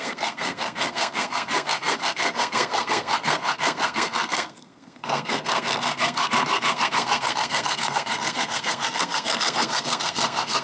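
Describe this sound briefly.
Hand hacksaw cutting through a white PVC plastic pipe clamped in a vise.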